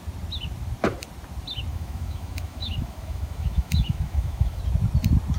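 Low rumble of wind on the microphone, with a small bird repeating a short two-note chirp about once a second and a single sharp knock about half a second in.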